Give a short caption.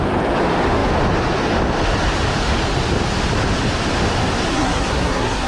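Rough sea surf breaking and washing over rocks.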